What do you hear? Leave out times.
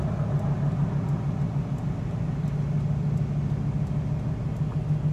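Steady low rumble of road and engine noise heard inside a car's cabin while it cruises at highway speed.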